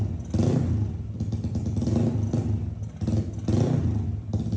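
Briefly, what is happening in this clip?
Modified Yamaha Aerox scooter's single-cylinder engine warming up on its stand.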